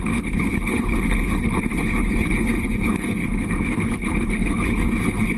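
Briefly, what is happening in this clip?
Steady running rumble of a narrow-gauge train rolling along the track, unbroken and at an even level.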